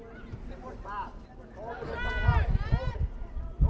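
A person shouting, with no clear words: one short call about a second in, then a longer drawn-out shout through the middle. A low, uneven rumble on the microphone starts halfway through, and there is a sharp click near the end.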